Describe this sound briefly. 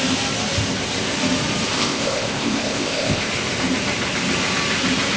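The circular head saw of a 1903 Port Huron sawmill, belt-driven by a Reeves 13 HP steam traction engine, cutting through a large log.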